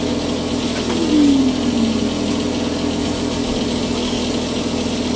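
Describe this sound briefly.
Compressed-air paint spray gun hissing steadily as it sprays paint, over a steady low hum.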